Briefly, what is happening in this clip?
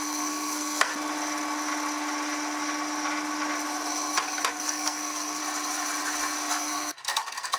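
Benchtop drill press motor running steadily as a twist drill bit bores a hole into a burlap micarta knife-handle block.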